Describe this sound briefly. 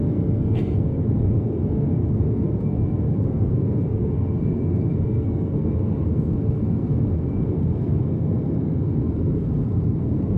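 Airliner cabin noise heard from a window seat over the wing: steady rumble of the jet engines and the plane rolling along the runway.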